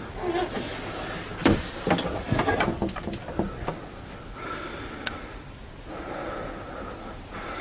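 A sharp knock about one and a half seconds in, then a run of lighter knocks and clicks, over a faint hiss.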